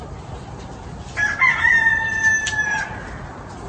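A rooster crowing once: a single faint call of about a second and a half that holds its pitch and sinks slightly toward the end.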